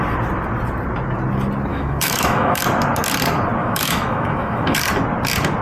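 Hand ratchet tightening a bolt into a rivet nut that holds the door panel. From about one and a half seconds in, its pawl clicks in a string of short rattling strokes.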